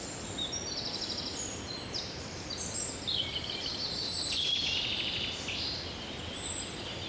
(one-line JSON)
{"title": "Chaumont-Gistoux, Belgique - In the woods", "date": "2017-05-27 10:55:00", "description": "European robin singing, and a Common Wood Pigeon rummages into the dead leaves.", "latitude": "50.67", "longitude": "4.70", "altitude": "131", "timezone": "Europe/Brussels"}